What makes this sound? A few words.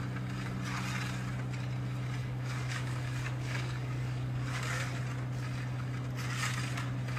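cooking pot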